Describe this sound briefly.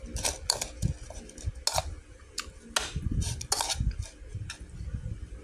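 Metal spoon scraping and clinking against a rice bowl while mixing rice.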